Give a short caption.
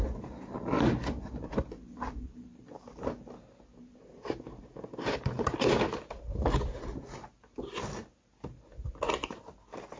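Cardboard toy box being handled and cut open with a snap-off utility knife.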